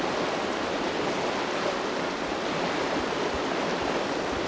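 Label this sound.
noise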